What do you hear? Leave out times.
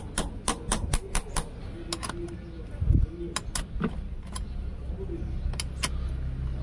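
Metal clicks and clinks of a spanner working a car battery's negative terminal clamp as it is fitted on the post and tightened. There are a few scattered clinks.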